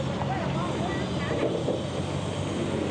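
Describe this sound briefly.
Heavy construction machinery's engine running steadily, with the chatter of a crowd of people over it.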